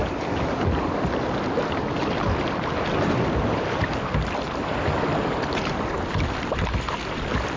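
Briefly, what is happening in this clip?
Choppy sea water splashing and slapping around a sea kayak's hull, with waves breaking on nearby rocks. Wind buffets the microphone in irregular low thumps throughout.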